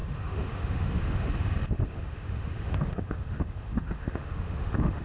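Motorcycle riding a dirt and gravel road: a steady low engine and wind rumble on the bike-mounted camera's microphone, with scattered sharp clicks and knocks.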